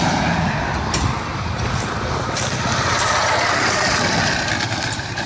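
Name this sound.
vehicle engine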